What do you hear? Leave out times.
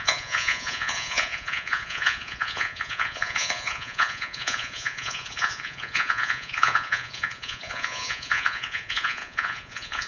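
A metal spoon scraping and clinking against a pressure cooker and a stainless-steel plate as cooked mutton chops are lifted out piece by piece, in irregular short knocks and scrapes.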